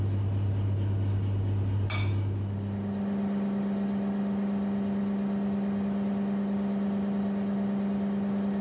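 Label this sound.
electrical hum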